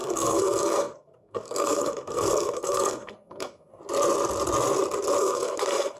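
A plastic bingo lotto cage being cranked by hand, the small plastic balls rattling and tumbling inside it, in three spells of turning with short pauses between. It is turned slowly so that one numbered ball drops out.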